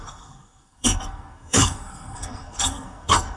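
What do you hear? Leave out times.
Handling noise from adjusting a Kalashnikov rifle's sling: a series of sharp clicks and knocks from the sling hardware and rifle, about five.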